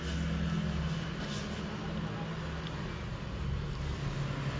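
Steady low mechanical hum, even throughout, with no sharp sounds over it.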